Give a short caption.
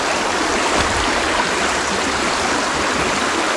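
Shallow creek running fast over rocks in riffles: a steady rush of water close to the microphone.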